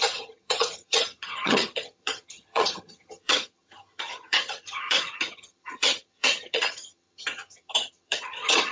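Spoons and forks clinking and scraping against ceramic plates as several people eat: a quick, irregular run of sharp clicks.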